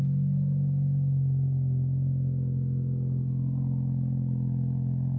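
2015 Honda Civic Si's 2.4-litre four-cylinder engine idling steadily and evenly, loud through its exhaust.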